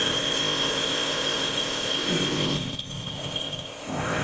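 CNC lathe boring a spinning metal collar with a boring bar: a steady high whine over hiss. About three seconds in the whine wavers and pulses, then it stops just before four seconds in.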